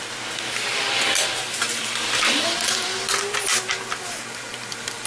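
Light clicks and taps of small parts being handled inside an opened laptop: metal tweezers on the motherboard, then the cooling fan being set into the chassis, with a dozen or so sharp clicks, the loudest a little past the middle.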